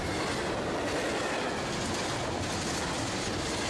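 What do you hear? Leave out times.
Double-stack container well cars of a CSX intermodal freight train rolling past close by: a loud, steady rumble of steel wheels on rail with a rhythmic clickety-clack and repeated short wheel squeals.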